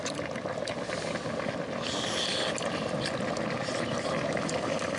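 Pork back-bone stew bubbling steadily in a large pan over a burner, with small clicks of metal tongs and chopsticks and chewing.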